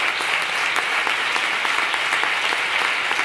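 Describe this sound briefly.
A large seated audience applauding.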